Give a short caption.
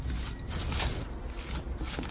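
A spoon mixing bibimbap rice in a bowl: soft squishing with scattered light clicks and scrapes against the bowl, over a steady low hum.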